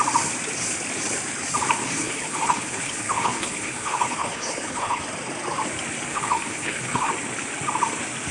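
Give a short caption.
Forest background.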